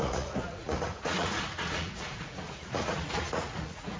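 Boxing gloves striking during sparring: several irregular sharp thuds of punches landing on gloves and headgear, mixed with footwork on the ring canvas, over background gym voices.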